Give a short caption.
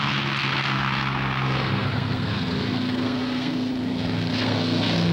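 Several piston-engined propeller fighter planes running at take-off power, a steady engine sound that grows louder.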